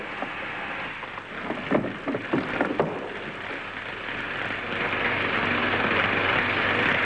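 Crackling, hissing noise with scattered sharp clicks in the first half, then a steady hiss that swells louder from about four and a half seconds in.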